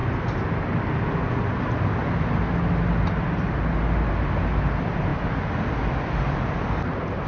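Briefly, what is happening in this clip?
Steady outdoor background noise with a low hum underneath and no distinct events.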